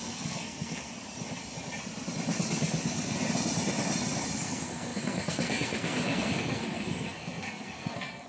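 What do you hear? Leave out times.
Express passenger train passing close by at speed.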